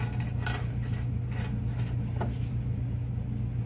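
A few light metallic clinks and rattles in the first couple of seconds, small metal hardware or tools being handled, over a steady low hum.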